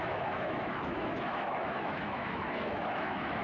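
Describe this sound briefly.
F-35B Lightning II's single F135 turbofan engine, a loud steady jet roar from the aircraft in flight.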